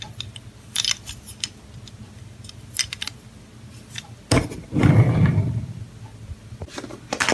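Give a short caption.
Hands handling a plastic surprise egg and a wooden toy train car: scattered clicks and knocks.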